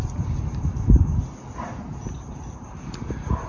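Handling noise of a plastic phone mount and a small Allen key being worked by hand: rubbing and fumbling with one dull knock about half a second in, then quieter with a small click near the end.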